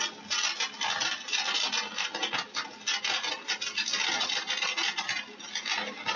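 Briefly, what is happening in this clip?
Stick-welding arc from a 1/8-inch 7018 electrode at about 126 amps.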